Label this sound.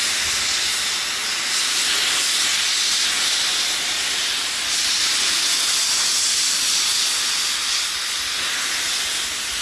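steam locomotive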